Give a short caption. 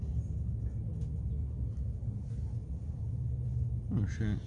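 Steady low rumble inside the passenger cabin of a Stadler ETR 350 electric multiple unit rolling slowly through a station.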